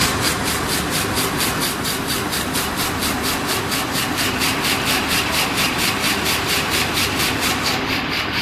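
Weaving loom running, a fast, even mechanical beat at one steady speed. The sound cuts off suddenly near the end.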